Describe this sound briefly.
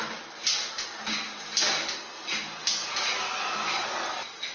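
Shimano SLX 12-speed rear derailleur shifting the chain up and down the cassette of a spinning rear wheel.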